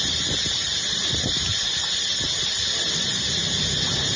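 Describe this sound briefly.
Puppies suckling at their mother's teats, with short soft smacking sounds over a steady high-pitched drone.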